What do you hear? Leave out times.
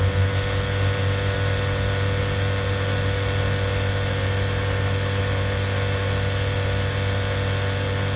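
Old vacuum cleaner motor, run through a variable transformer, driving air up a tapered tube and giving a steady deep hum.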